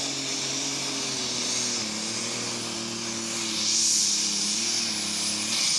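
Super Stock pulling tractor's turbocharged diesel engine running hard under load during a pull, with a high turbo hiss over the engine note; the engine note drops in pitch near the end.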